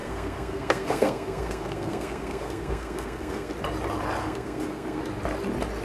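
A wooden spatula stirs thick cabbage-and-lentil kootu in a pot, with a few soft knocks against the pot, over a faint steady hum.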